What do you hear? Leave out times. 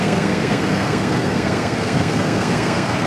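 Wright Continental R975 C4 nine-cylinder radial engine of an M4A1 Sherman tank running loudly and steadily, just after startup.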